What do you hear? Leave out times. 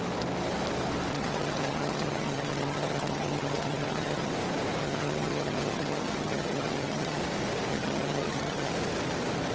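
Just Aircraft SuperSTOL XL's propeller engine running steadily in flight, heard from inside the open-framed cockpit as an even drone with a low hum.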